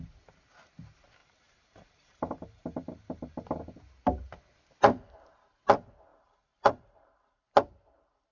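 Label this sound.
wooden mallet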